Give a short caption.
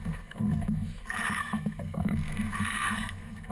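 Wind rumbling on the microphone and water rushing along the hull of a small racing keelboat under sail.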